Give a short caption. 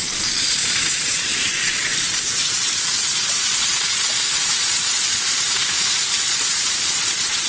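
A few sharp crackles.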